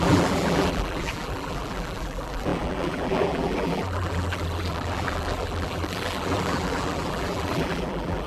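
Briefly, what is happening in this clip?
Sea waves breaking and washing over shore rocks, with wind buffeting the microphone.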